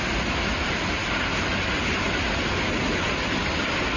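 Tall waterfall crashing down into its pool: a steady rush of falling water with a deep low rumble.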